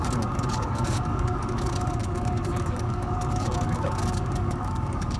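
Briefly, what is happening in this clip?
Cessna 182's piston engine and propeller turning at low power while the aircraft taxis, heard from inside the cockpit as a steady drone.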